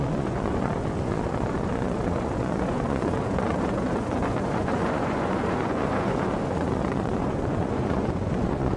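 Steady rush of wind over the microphone of a camera in flight.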